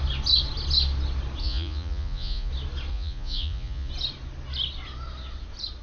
munshausen, tractor, swallows
A tractor passing by and two disturbed swallows flying fast and chirping close above my head.
Munshausen, Traktor, Schwalben
Ein Traktor fährt vorbei und zwei davon aufgeschreckte Schwalben fliegen schnell und zwitschern nahe über meinem Kopf.
Munshausen, tracteur hirondelles
Un tracteur passe et deux hirondelles dérangées s’envolent en piaillant juste au dessus de ma tête.
Project - Klangraum Our - topographic field recordings, sound objects and social ambiences